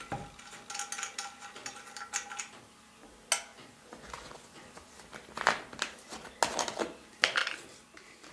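Small metal and glass parts of a model Stirling engine's spirit burner being handled to prepare the engine for starting: scattered light clinks and sharp knocks, with a thin squeak lasting about two seconds near the start.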